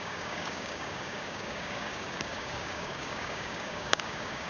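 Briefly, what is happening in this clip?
Steady outdoor background hiss, with a few sharp clicks and snaps scattered through it.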